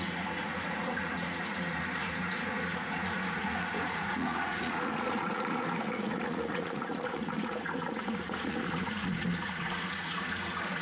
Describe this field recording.
Toilet flus & skin. Recorded with SONY IC RECORDER ICD-PX440